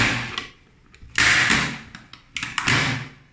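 Three sharp clacks, a little over a second apart, each with a short ringing decay, from the mechanism of a Matis M3EL-250 moulded-case circuit breaker as it is switched by hand.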